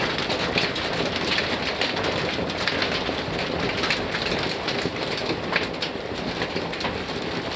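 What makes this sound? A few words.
rain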